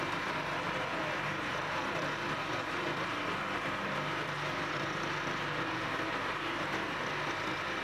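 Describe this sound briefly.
Large industrial block ice machine running.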